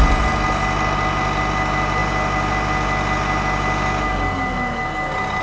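Railway level-crossing warning bells ringing steadily while the barriers are down, over a low engine hum that drops away about four seconds in. A short low thump comes right at the start.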